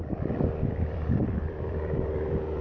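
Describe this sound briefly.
A Beechcraft B200 Super King Air's twin Pratt & Whitney PT6A turboprops and propellers running with a steady drone.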